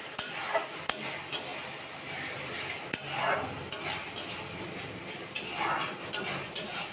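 Long metal spatula scraping and clicking against a metal kadai at irregular intervals, stirring onion-and-spice masala as it fries down, with a faint sizzle underneath.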